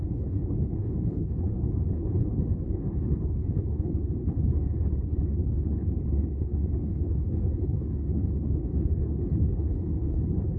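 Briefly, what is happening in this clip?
Airbus A321 in flight, heard from inside the cabin: a steady low roar of jet engines and rushing air that holds an even level throughout.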